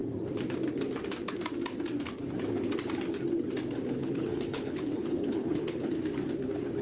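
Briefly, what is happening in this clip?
A flock of fancy pigeons cooing continuously as a dense, overlapping low chorus.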